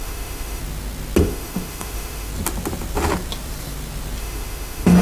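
Two sharp knocks of utensils being set down or lifted on a tabletop, about a second in and again near the end, the second the louder, with a few faint clicks and taps between them.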